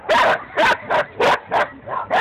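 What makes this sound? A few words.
dog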